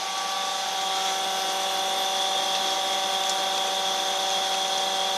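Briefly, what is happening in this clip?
CMC single-head screw capping machine running under power, a steady mechanical hum and whine with several held tones.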